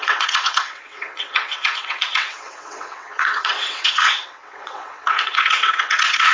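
Bare Cherry MX Red linear mechanical switches on an Asus ROG Falchion keyboard pressed in quick succession, clacking as the stems bottom out and spring back. The presses come in four rapid runs with short pauses between them.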